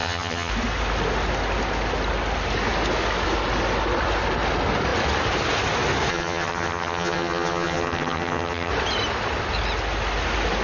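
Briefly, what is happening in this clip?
Small waves breaking and washing up a sandy beach.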